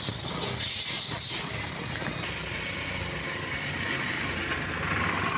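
Road and engine noise of a moving vehicle, a steady rumble with a brief hiss about a second in.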